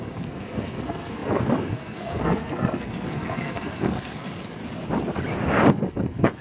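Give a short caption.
Dog sled moving along a packed snow trail.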